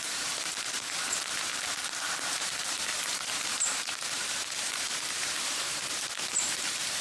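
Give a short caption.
Light rain falling, with many single drops ticking sharply close by over a steady hiss.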